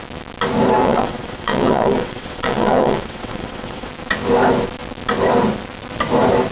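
A dull hand file skidding across steel held in a vise, about seven short push strokes roughly a second apart. It rubs and skips over the surface instead of biting, because its teeth have lost their sharp edges.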